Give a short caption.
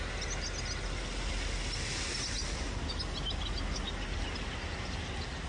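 Wind rumbling on the microphone over a steady outdoor background noise.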